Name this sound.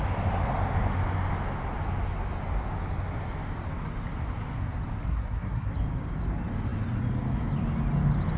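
traffic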